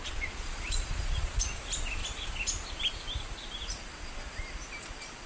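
Small songbirds calling with short, quick chirps and upward-sweeping whistles, scattered irregularly. Under them is a low rumble that fades away over the first few seconds.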